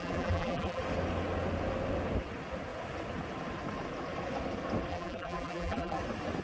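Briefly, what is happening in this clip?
Diesel engine of a Shantui DH17 crawler bulldozer running under load as it pushes soil, with the clanking of its steel tracks.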